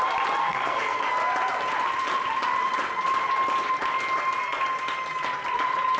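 Audience applauding, a dense clatter of many hands clapping. A single steady high-pitched tone holds all the way through it.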